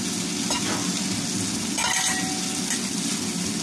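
Chouriço and bacon sizzling with onion and tomato in a nonstick frying pan while being stirred with a silicone spatula. A few light knocks and one louder clatter of the spatula against the pan about two seconds in.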